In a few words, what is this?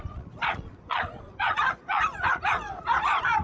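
puppy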